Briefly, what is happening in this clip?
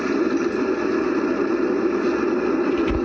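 Boat engine running steadily at a constant pitch, a continuous drone.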